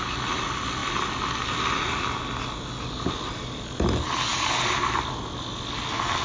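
Handheld battery-powered milk frother whirring steadily as its wire whisk spins in coffee with butter and cream in a stainless steel tumbler. A single sharp click comes about four seconds in.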